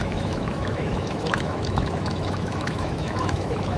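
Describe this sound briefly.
Steady outdoor ambience by the water: a low rumble with a faint steady hum, and a light trickling, lapping water sound with small scattered ticks.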